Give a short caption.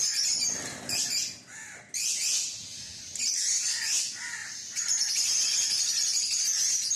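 Many caged lovebirds chattering together: a dense, continuous high-pitched chatter.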